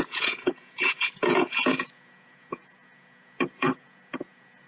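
Metal spoon stirring thick fluffy slime in a glass bowl: a quick run of scrapes and knocks for about two seconds, then a few separate clinks against the glass.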